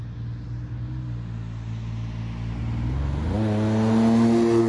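DeLorean DMC-12's PRV V6 engine as the car drives by, running steadily at first, then revving up sharply about three seconds in and holding the higher pitch, getting louder toward the end.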